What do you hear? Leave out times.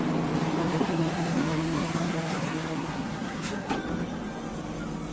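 Passenger train running.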